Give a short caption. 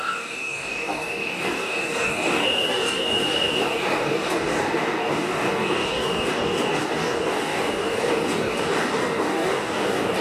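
NYC Subway R160A train accelerating out of the station.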